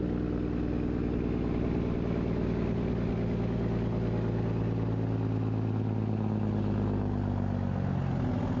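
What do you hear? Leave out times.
Heavy diesel truck engine running hard under load.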